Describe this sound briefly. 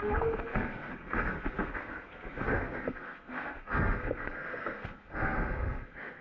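Mountain bike riding over rough, wet trail: irregular rattling and knocks from the bike, with tyre and wind noise on the helmet- or bike-mounted camera microphone.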